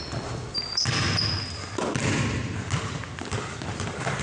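A basketball bouncing on a hardwood gym floor, with sharp bounces about one and two seconds in. Sneakers squeak briefly on the court as the players move.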